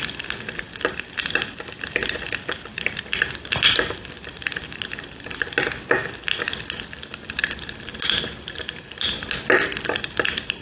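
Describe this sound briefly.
Carbonated liquid fizzing in a glass mug: a steady crackle of many tiny bubble pops at irregular intervals, with a few sharper pops now and then.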